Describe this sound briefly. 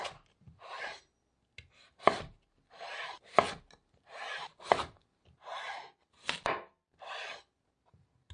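A chef's knife cutting peeled raw potatoes on a bamboo cutting board: one knock and slice after another, each stroke separate. Later come a few heavier, lower knocks.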